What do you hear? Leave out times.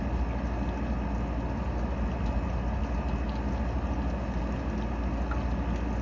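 Steady rain falling, an even hiss with faint scattered drips.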